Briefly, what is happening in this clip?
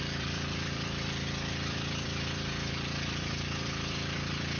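Outrigger boat's inboard engine running at a steady cruise, a loud, even drone with no change in speed.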